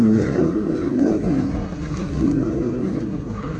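Dirt bike engine running under throttle while riding along a trail, its pitch rising and falling with the throttle. It slowly gets quieter.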